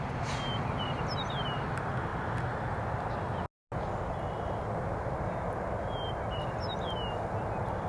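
Steady low rumble of jet engines across the airfield, with birds giving short falling chirps twice over it, near the start and again about two-thirds of the way in. The sound drops out for a moment about four seconds in.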